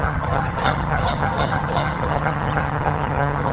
Pikes Peak Greenway Trail, Colorado Springs, CO, USA - GeeseMemorialValleyPark27April2018
A flock of geese honking and fighting on a pond